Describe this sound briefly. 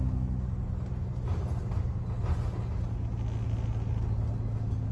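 Alexander Dennis Trident/Enviro400 double-decker bus's diesel engine running steadily under way, heard from inside the bus, with a blown exhaust.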